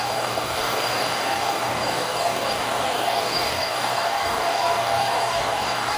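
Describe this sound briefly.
HART Pet Glide vacuum cleaner running steadily with a motor whine.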